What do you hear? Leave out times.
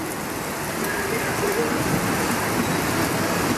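Heavy rain pouring onto wet pavement, a steady hiss that grows gradually louder.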